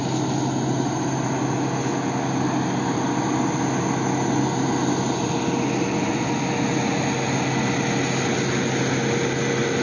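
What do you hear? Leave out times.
Farm tractor running with its mounted pesticide sprayer, a steady engine hum that grows gradually louder as the tractor approaches.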